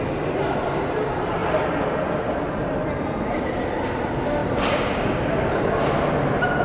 Sankt Pauli-Elbtunnel, Deutschland, Allemagne - Elbtunnel
Sankt-Pauli-Elbtunnel. The tunnel establishes the link below the Elb river. The tunnel is mostly cycleable and pedestrian. Sound of the lifts, and crossing all the tunnel by feet.